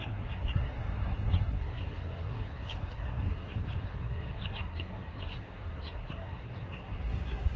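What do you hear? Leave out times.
A group of young chickens peeping as they forage.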